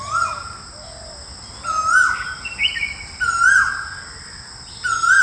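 Asian koel calling, one loud note repeated four times at intervals of about a second and a half. Each note rises, holds briefly, then falls away. Two steady high-pitched tones and a low rumble run underneath.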